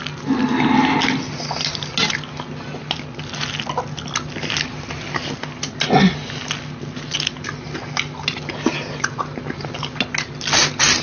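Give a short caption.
Two people eating rice and fish curry with their hands.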